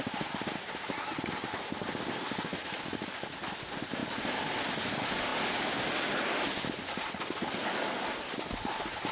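Steady crackling scrape of skiing over hard-packed snow, with wind rushing on the microphone, a little louder about midway.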